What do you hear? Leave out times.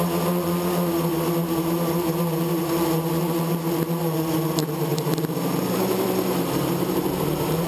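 Blade 350 QX quadcopter's brushless motors and propellers droning steadily, heard close up from the onboard camera.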